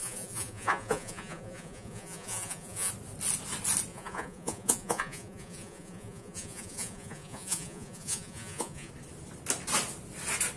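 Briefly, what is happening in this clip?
Kitchen knife cutting raw kernels off fresh white corn cobs: a run of many short, irregular crisp cuts and scrapes, with kernels falling into a plastic basin.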